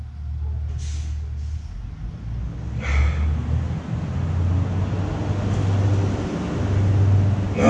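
A person breathing hard in short, sharp breaths over a low steady rumble, with a louder forceful breath near the end.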